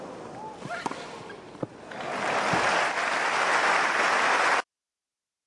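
Tennis balls struck with rackets in a rally on a grass court, a few sharp hits, then crowd applause that builds about two seconds in and cuts off abruptly about five seconds in.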